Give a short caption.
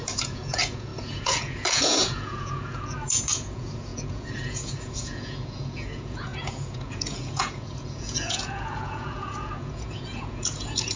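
Eating noises: a plastic spoon and fingers clicking and scraping on an aluminium foil takeaway tray, a handful of short sharp clicks spread out with quiet stretches between.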